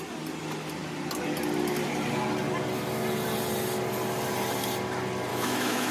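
Metal lathe running with a steady motor hum that grows stronger about a second in. A louder hissing rush comes in near the end.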